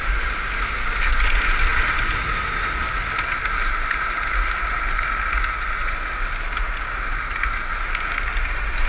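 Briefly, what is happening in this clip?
Wind buffeting the microphone of a camera mounted on a land yacht running fast over hard beach sand, over a steady rushing hiss from the ride.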